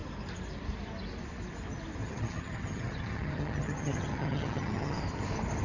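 Street ambience: a steady low rumble with faint distant voices, and a few faint high chirps about three and a half seconds in.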